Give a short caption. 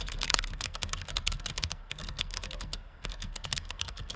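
Continuous fast typing on a white low-profile computer keyboard.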